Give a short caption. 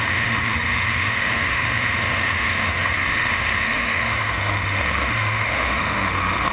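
Formula BMW single-seater's 1.2-litre four-cylinder engine, heard onboard at high revs.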